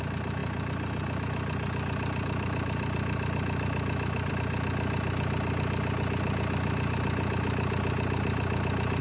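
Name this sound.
diesel engine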